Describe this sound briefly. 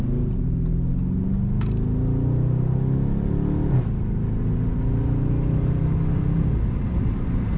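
Dodge Charger R/T's V8 engine accelerating, heard from inside the cabin.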